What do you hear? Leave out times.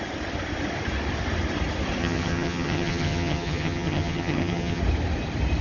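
Passenger train behind an electric locomotive rolling past along the platform, its wheels rumbling and clattering on the rails.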